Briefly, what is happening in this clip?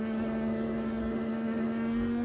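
Pickup truck engine held at high revs during a burnout, rear tyres spinning in thick smoke; the pitch stays steady with a few brief dips where the throttle eases and comes back.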